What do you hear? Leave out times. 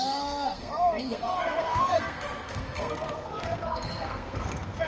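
Basketball dribbled and bouncing on a hardwood gym floor, with sneakers squeaking and people's voices, all echoing in a large gym.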